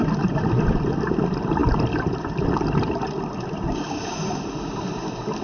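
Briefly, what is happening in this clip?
Scuba diver breathing through a regulator underwater.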